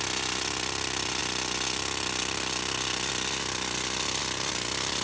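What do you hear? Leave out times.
Atlas Copco RH658 handheld pneumatic rock drill hammering a 35 mm bit into rock, a loud continuous rattle over the drone of the Atlas Copco XAS 68 diesel compressor.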